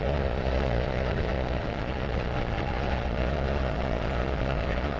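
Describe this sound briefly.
BMW F800GS parallel-twin engine running steadily while riding, with wind and road noise. The engine note shifts in pitch several times.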